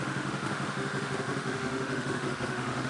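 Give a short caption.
Harley-Davidson V-Rod's Revolution V-twin, through Vance & Hines pipes.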